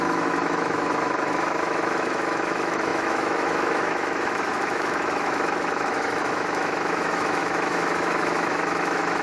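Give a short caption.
Semi-automatic concrete block making machine running: a loud, steady mechanical drone from its motors.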